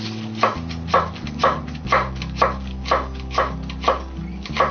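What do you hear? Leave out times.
Cleaver slicing onion on a wooden cutting board.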